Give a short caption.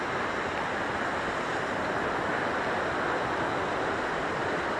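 Rushing water of a mountain stream: a steady rush that grows slowly louder.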